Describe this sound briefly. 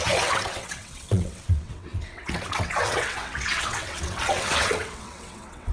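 Bath water sloshing and swishing in a tub in about four surges, with a few dull low knocks in between.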